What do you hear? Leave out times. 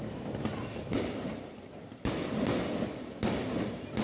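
Many fireworks going off at once: a dense, irregular crackle of bangs and pops with no break, and a few short whistles among them.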